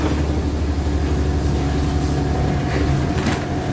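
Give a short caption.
Volvo B7LA articulated bus on the move, heard from inside: a steady low diesel rumble with a whine that drifts up in pitch several times, and scattered sharp rattles and clicks from the body.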